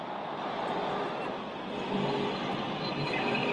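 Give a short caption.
Scale RC truck sound module playing a simulated diesel truck engine running, over the steady murmur of a busy exhibition hall.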